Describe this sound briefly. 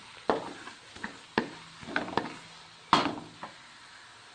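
Wooden spatula stirring chopped onions frying in hot mustard oil in a metal karahi: a soft sizzle.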